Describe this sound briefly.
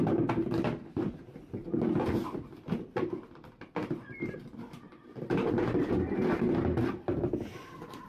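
A dog scratching, pawing and biting at a cardboard box with a noise-making ball shut inside: irregular cardboard scrapes, knocks and clicks, busy almost throughout with short lulls.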